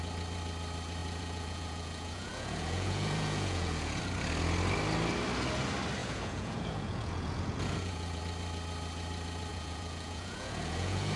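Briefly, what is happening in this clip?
Toy wheel loader running as it drives and pushes.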